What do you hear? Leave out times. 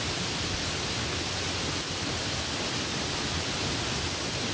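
Steady rain, a dense even hiss of countless drops with no single drop standing out and no let-up.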